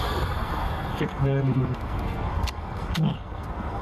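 Steady outdoor rumble and noise, with a short hummed voice sound about one and a half seconds in and another brief one near the end.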